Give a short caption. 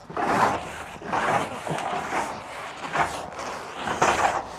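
A long-handled broom sweeping debris off a corrugated iron roof.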